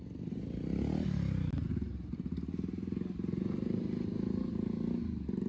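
Motorcycle engine running loud and hard, a dense rough rumble, with a brief drop in pitch about a second in.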